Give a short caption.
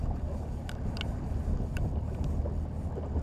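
A small fishing boat's motor running steadily with a low hum, under wind and water noise, with scattered small clicks and knocks of rod and gear handling.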